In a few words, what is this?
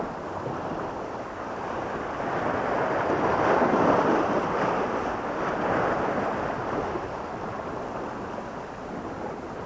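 waves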